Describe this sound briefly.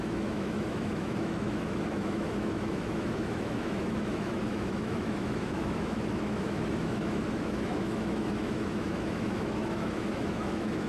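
Steady rumble and hum of an R142A subway train, with a constant low droning tone that does not change in pitch or level.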